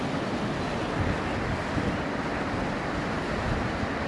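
A swollen, muddy flood river rushing past with a steady rush of water noise, with some wind buffeting the microphone.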